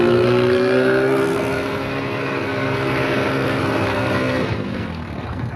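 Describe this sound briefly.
Small motorcycle engine running a homemade propeller rig, with the propeller churning and splashing the water.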